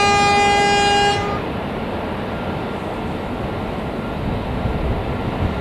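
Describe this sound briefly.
Jet engine rumble of a departing airliner, fading as it climbs away, over steady airport background noise.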